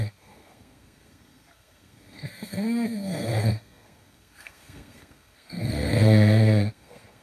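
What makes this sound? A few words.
snoring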